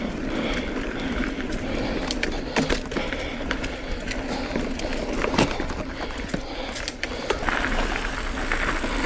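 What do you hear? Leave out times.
Ibis Ripley mountain bike being ridden along a dirt trail: tyres rolling over dirt and rock, with rattles and sharp knocks from the bike throughout.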